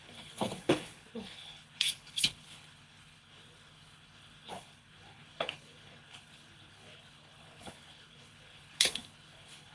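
Kitchen knife knocking and clinking against a chopping board and plastic dishes while boiled cow foot is trimmed and handled: irregular sharp clacks, bunched near the start and again near the end with a few single taps between.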